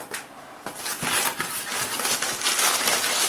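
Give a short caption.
Cardboard box and its packing being handled and unpacked by hand.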